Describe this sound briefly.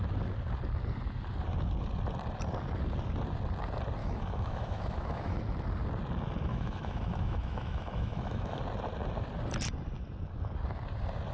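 Onewheel electric board's single tyre rolling over a desert gravel trail: a steady gravelly rumble, with wind on the camera microphone.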